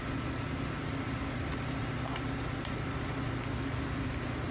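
Steady low mechanical hum with a faint hiss, broken by a few light clicks, the sharpest one nearly three seconds in.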